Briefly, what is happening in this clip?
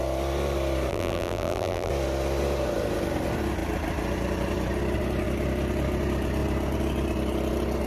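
Mercury 150 hp inline-six two-stroke outboard starting and running steadily on a test stand, as a run-up after its WMK carburetor floats and tangs have been set.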